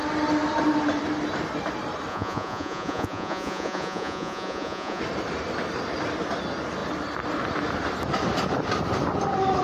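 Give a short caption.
Mumbai suburban electric local train running at speed, heard from its open doorway: a steady rumble and the clatter of wheels over rail joints.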